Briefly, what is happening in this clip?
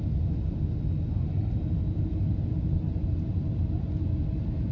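Steady low rumble of cabin noise inside a Boeing 747-8 airliner on approach, from its engines and the air rushing past the fuselage, with a thin high whine throughout.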